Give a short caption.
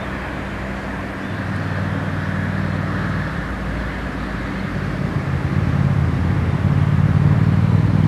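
A low engine hum with a hiss above it, growing steadily louder as it comes closer.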